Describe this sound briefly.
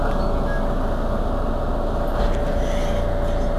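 Mercedes-Benz Citaro G C2 articulated city bus idling at a standstill, its engine running steadily with a constant whine above the engine note.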